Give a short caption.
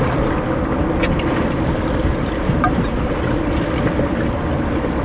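Wind and choppy water slapping against a small motorboat, with a steady low hum underneath.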